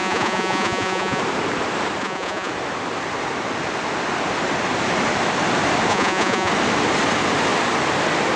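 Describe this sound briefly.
Surf breaking and foaming over boulders on a rocky shore: a loud, steady rush of water.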